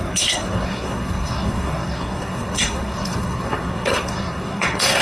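Metal roof-rack bracket hardware being handled and fitted to the crossbar, making about five short, sharp clinks, the last two close together near the end.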